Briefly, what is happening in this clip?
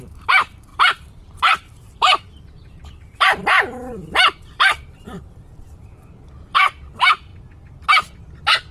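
A three-month-old border terrier puppy barking in quick runs of three to six high, sharp barks, with short pauses between the runs.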